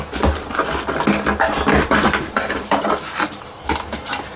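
Small cardboard box being handled and its lid opened: a run of irregular taps, knocks and scrapes, the loudest in the first two seconds, fewer and lighter after.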